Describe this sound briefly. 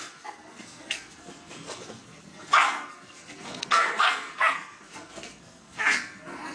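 Yorkshire terriers barking and yipping in play, in clusters of sharp barks with short pauses between.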